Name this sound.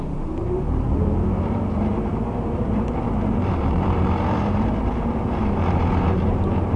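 bus engine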